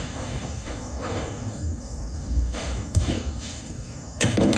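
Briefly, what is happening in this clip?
A steady insect chorus chirring in the background.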